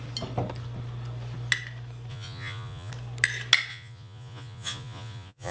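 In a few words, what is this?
cutlery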